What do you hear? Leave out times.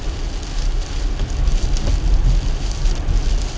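Car driving on a wet road in the rain: a steady low rumble of road and engine noise under the hiss of tyres on wet tarmac and rain on the car.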